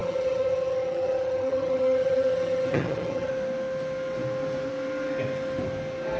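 A steady, unbroken hum from a running machine, with a broom's bristles brushing and knocking on a concrete floor, one sharper knock about three seconds in.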